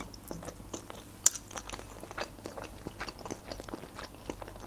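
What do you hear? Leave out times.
A person chewing a mouthful of sliced meat close to the microphone: soft wet mouth clicks and smacks at an irregular pace.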